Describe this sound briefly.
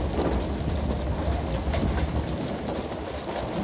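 Steady low rumble of a fishing boat under way, with a hissing wash of water over it and scattered small clicks and knocks from the deck.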